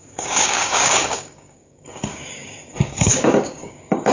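A metal spoon clinking and scraping against a glass jar while cornstarch is stirred into a thick yogurt mixture, with several sharp knocks near the end. A short rustling hiss comes about half a second in.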